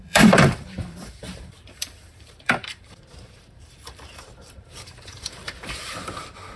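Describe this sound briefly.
Hand-tool work on the oil filter housing bolts of a BMW N55 engine.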